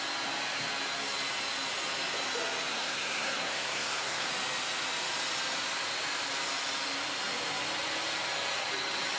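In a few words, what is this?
noise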